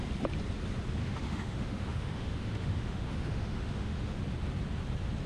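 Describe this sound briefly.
Steady rush of river water, with a few small splashes and drips as a large flathead catfish is held in the current and let go.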